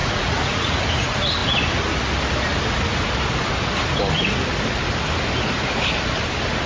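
Steady outdoor background hiss with a few short, high bird chirps scattered through it.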